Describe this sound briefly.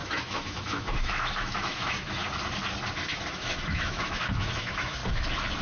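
Water from a garden hose rushing into the inboard engine's water intake and spilling into the engine bay.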